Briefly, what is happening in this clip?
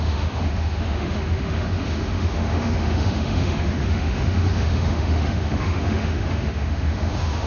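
CSX freight train on the move: the diesel locomotives give a steady low rumble over a wash of wheel and rail noise.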